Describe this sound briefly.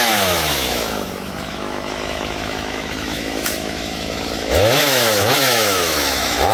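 Stihl MS250 two-stroke chainsaw.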